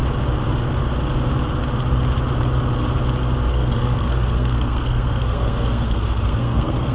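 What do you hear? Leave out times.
Car driving at highway speed in the rain, heard from inside the cabin: a steady low road and engine rumble with the hiss of tyres on the wet pavement.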